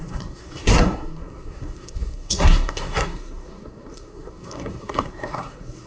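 Plastic knocks and handling of a vacuum jar-sealer attachment on a glass mason jar, with two loud thunks about a second and a half apart, then a few lighter clicks near the end as the hose fitting is pressed into place.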